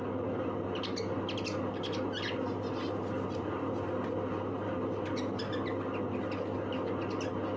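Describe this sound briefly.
Cockatiels calling: short chirps and squawks, some rising in pitch, come in scattered bursts over a steady low background hum.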